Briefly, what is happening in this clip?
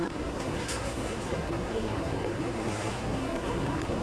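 Steady rushing background noise of a busy commercial ramen kitchen, with scattered clinks and knocks of metal utensils and bowls.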